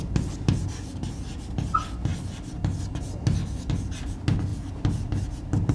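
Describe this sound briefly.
Chalk writing on a blackboard: a run of irregular light taps and scratches as a word is written.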